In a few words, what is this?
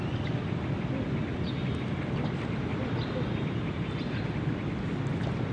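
swimmer splash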